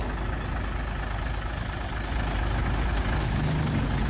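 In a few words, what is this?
dump truck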